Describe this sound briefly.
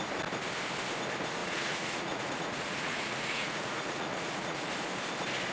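Steady running noise of a metal lathe.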